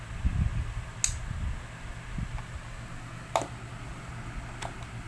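Handling noise, low thumps and rustle as the phone and the light are moved, with about four sharp clicks spread through.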